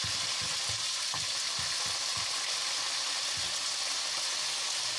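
Chunks of potato and carrot sizzle steadily as they sear in a sauté pan. A wooden spatula stirs them, knocking lightly against the pan several times in the first three or so seconds.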